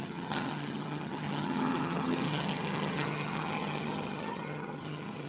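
A motor vehicle's engine passing by, its hum growing louder toward the middle and then fading away. Two sharp clicks come about one second and three seconds in.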